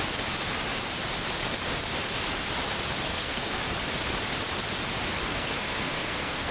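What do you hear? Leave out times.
Gas torch flame hissing steadily as it heats a steel parking brake lever.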